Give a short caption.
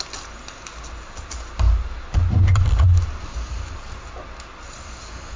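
Trading cards being handled at a table: small clicks and scrapes as cards slide against each other, with a cluster of dull knocks.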